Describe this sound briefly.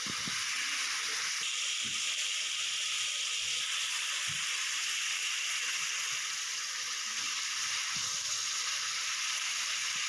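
Marinated pork slices sizzling steadily in hot oil in a wok, with a few faint knocks.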